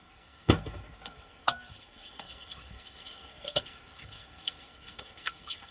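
A short squirt from a squeeze bottle of barbecue sauce, a loud thump about half a second in as the bottle is set down, then a metal spoon clinking and scraping in a stainless steel mixing bowl as the sauce is stirred.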